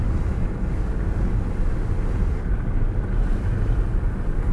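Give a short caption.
Steady deep rumble of a car on the move: engine and road noise.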